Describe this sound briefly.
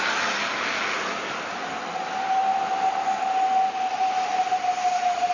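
Road traffic going past.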